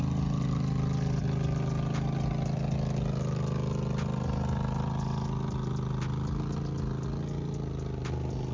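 ATV engine running at steady revs, a loud, even drone, with scattered sharp clicks over it.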